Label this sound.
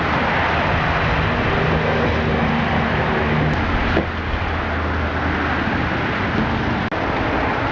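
traffic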